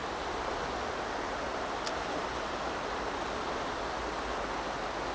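River rushing steadily over rocks in shallow rapids.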